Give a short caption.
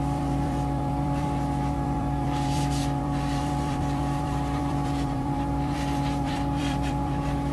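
Hobby spray-booth extraction fan running with a steady hum, while a spray gun hisses on and off over it as paint is sprayed.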